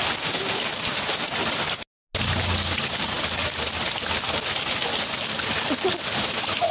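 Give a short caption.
Heavy rain falling steadily on a concrete slab and on pooled floodwater, an even hiss of many drops.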